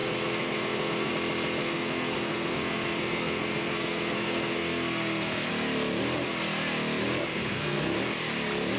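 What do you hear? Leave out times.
Cruiser motorcycle engine held at high revs during a burnout, its rear tire spinning.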